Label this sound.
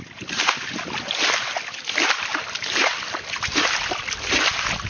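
water splashing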